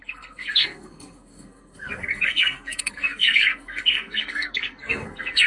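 Budgerigar chirping: a single chirp about a second in, then a quick run of chattering chirps from about two seconds in, getting louder near the end.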